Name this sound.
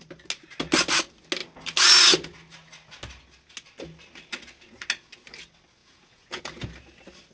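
power screwdriver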